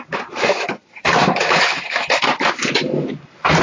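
A cardboard hobby box and its foil-wrapped trading-card packs being handled: the packs slide out of the box onto the table with rustling and scraping, then a heavier thump near the end.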